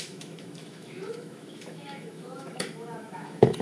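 Small handling clicks at a table, then a single sharp knock near the end as a plastic juice bottle is set back down on the tabletop. Faint murmured voices run underneath.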